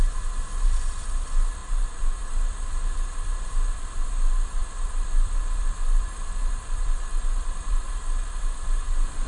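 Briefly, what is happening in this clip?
Low, fluctuating rumble with a faint steady hiss: the Falcon 9 first stage's Merlin engines firing during ascent.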